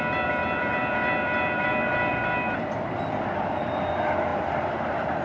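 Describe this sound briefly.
Railroad grade-crossing warning bells ringing steadily over the rumble of a Metra commuter train on the tracks.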